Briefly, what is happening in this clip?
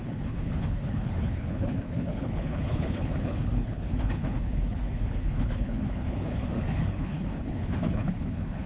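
CSX intermodal freight train's cars rolling past close by: a steady loud rumble with wheels clacking over the rail joints.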